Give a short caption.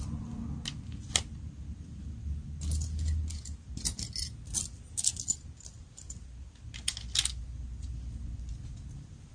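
Plastic Lego pieces being handled during a build: scattered light clicks and small clatters, over a low steady room hum.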